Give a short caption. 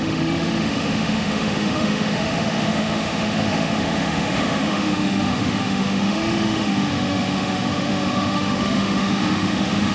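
Eicher 650 tractor's diesel engine running steadily under load as the tractor works forward through loose soil with its trailer hitched behind.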